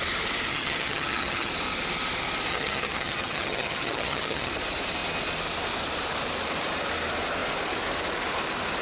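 Sikorsky S-70C helicopter running steadily: continuous loud rotor and turbine engine noise with a low rumble underneath.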